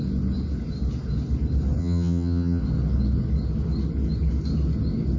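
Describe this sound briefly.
Outdoor ambience.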